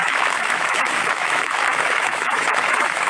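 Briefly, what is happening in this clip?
Steady rushing and gurgling of muddy floodwater pouring down an uncovered garden drain as a rain puddle empties through it.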